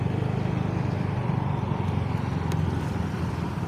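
Vehicle engine running steadily at an even pitch while driving along a road, with road and wind noise.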